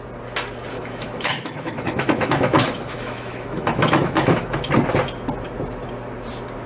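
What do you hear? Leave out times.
Metal clanks and rattles as a Jawa 350's exhaust muffler is wiggled and pulled to work it loose from the bike.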